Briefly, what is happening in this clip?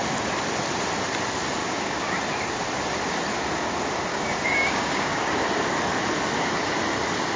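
Small waves washing on a sandy beach, blended with steady wind noise.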